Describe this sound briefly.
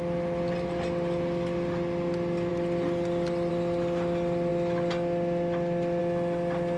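Hydraulic scrap-metal baling press running, its pump putting out a steady, even whine.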